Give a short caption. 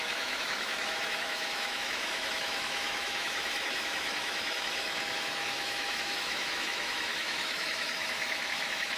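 Band sawmill running steadily without cutting, a constant machine hum with a few steady whining tones that does not change.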